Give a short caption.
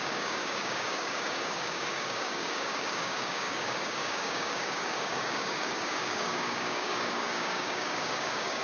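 Oxygen-fed Briggs & Stratton lawnmower engine, run with no throttle or choke butterfly, racing flat out.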